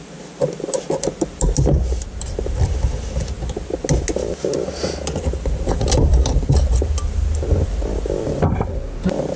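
Snap ring pliers clicking and clinking against the metal linkage of a stock manual shifter while its C-clip is worked off: scattered sharp metal clicks over a steady low hum.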